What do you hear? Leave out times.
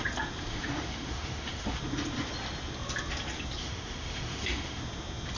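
Water dripping and splashing in a stainless steel sink as a wet kitten is washed.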